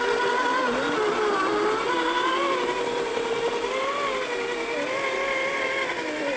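Electric motor and geared drivetrain of a 1/10-scale RC crawler truck whining, its pitch rising and falling as the throttle is worked over rock.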